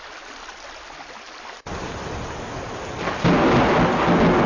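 Floodwater rushing in a steady hiss, cut off abruptly into heavy rain. About three and a half seconds in, a loud thunderclap breaks and rumbles on over the downpour.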